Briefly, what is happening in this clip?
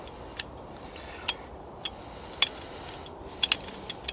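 Short metallic clicks and clinks of a small folding camping gas stove being handled and fitted onto a gas canister.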